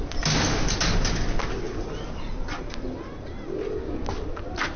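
Domestic pigeons cooing, with sharp clicks and a loud burst of rustling about half a second in.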